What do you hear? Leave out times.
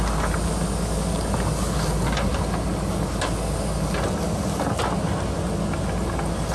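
JCB 3DX backhoe loader's diesel engine running steadily as the rear bucket digs into rocky soil, with scattered knocks and scrapes of the bucket on stones.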